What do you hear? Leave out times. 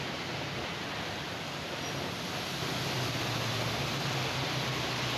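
Steady hiss of rain and tyres on a wet road, with motor scooters passing.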